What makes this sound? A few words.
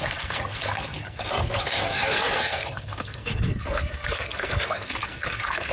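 water splashing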